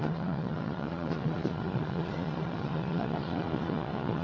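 Tram running along its track: steady running noise with a constant low hum and a few sharp clicks from the rails, the loudest near the end.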